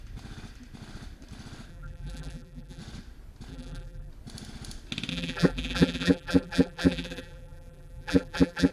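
Airsoft rifle firing quick single shots, about four a second: a string of six about five seconds in, and another string starting near the end. Before the shots there is only a low rustle.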